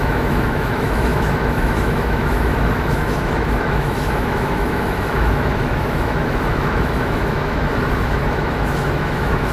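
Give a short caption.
Cabin noise inside a moving Class 156 Sprinter diesel multiple unit: the underfloor Cummins diesel engine and the wheels on the rails make a steady rumble.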